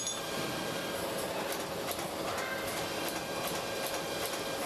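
Stator production-line machinery running in a factory: a steady mechanical din with a continuous hum and rapid, irregular clicking and clatter.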